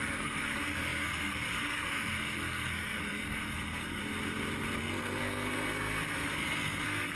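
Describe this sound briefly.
KTM motorcycle engine running at road speed under heavy wind rush over the microphone.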